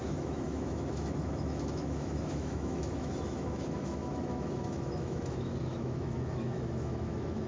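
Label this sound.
bus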